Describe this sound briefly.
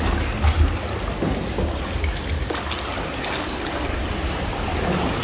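Sea water splashing and lapping around a kayak, with wind rumbling on the microphone and a few faint knocks.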